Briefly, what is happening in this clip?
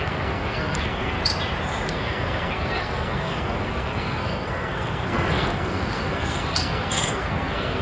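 Outdoor ambience.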